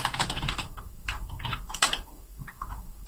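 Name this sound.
keyboard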